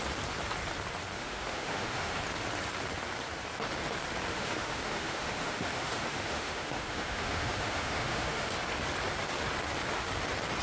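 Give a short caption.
Steady rain falling, an even hiss, with two sharp knocks.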